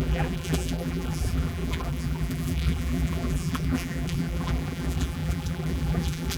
Madeira airport - flight AB2307
flight announcement before take off